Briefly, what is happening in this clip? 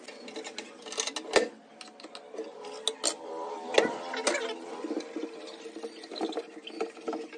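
Plastic aquarium hood and tank rim being handled and wiped.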